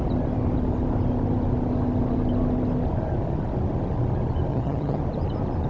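Steady low outdoor rumble over open water, with a steady low hum for about three seconds near the start and a few faint, distant bird chirps.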